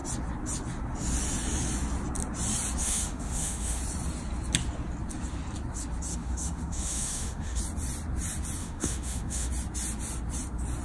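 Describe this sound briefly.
Copic marker stroked again and again across Strathmore Bristol paper, a soft dry scratching rub with each of many short, irregular strokes.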